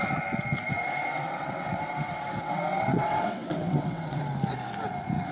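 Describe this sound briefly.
Electric go-kart's 5 kW brushless motor and chain drive whining, the pitch gliding up and down as the kart speeds up and slows, over a steady high-pitched controller tone.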